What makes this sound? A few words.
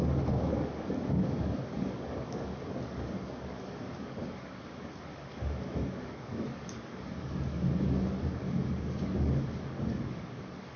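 thunderstorm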